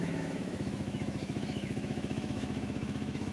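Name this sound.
engine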